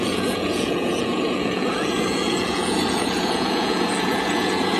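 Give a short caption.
Scale CAT RC hydraulic excavator running steadily. Its whine glides up in pitch, holds and drops back several times as the boom, stick and bucket move through the dirt.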